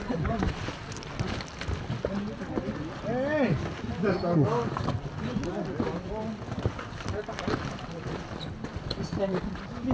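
Indistinct chatter of a crowd of hikers, with scattered short clicks and knocks of footsteps and gear on a rocky trail.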